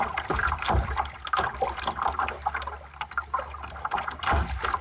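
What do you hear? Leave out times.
Water splashing and slapping against the hull of a small sailing dinghy under way, in quick, irregular splashes over a steady low rumble.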